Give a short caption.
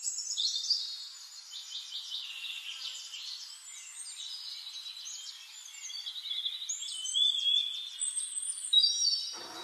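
Birds chirping and singing, short high calls coming in clusters.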